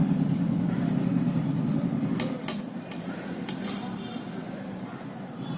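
Kitchen knife clinking and scraping against a stainless steel plate while cutting rotis, with a few sharp clicks, the loudest about two and three and a half seconds in. Under it a low hum, the loudest sound, fades out by about two seconds in.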